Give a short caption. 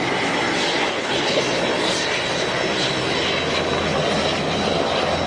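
Eurocopter EC225LP Super Puma helicopter flying past: the steady noise of its twin turboshaft engines and rotors.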